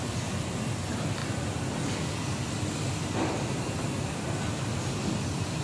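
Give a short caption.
Automatic case-making machine with a Yamaha robotic arm running.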